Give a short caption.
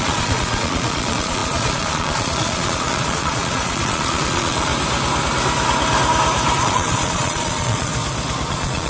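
Engine of a homemade bandsaw sawmill running steadily while the band blade cuts through a hard jowar (johar) log.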